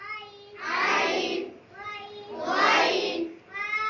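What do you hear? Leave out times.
A class of children chanting the letters of the Arabic alphabet in call and response.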